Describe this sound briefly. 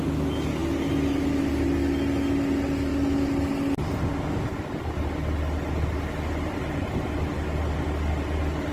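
Irish Rail diesel multiple unit's underfloor engines running with a steady note.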